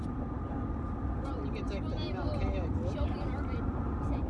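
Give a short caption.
Steady low rumble of a car's cabin on the move, with muffled voices coming and going over it.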